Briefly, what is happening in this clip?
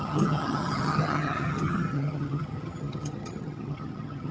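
Road traffic heard from a bicycle.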